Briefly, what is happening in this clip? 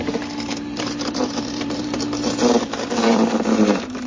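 Sun Joe 15-amp electric chipper-shredder running with a steady motor whine as straw and manure are fed through.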